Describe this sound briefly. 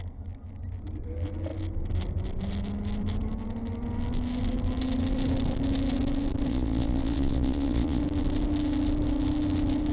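E-bike motor whining as the bike picks up speed.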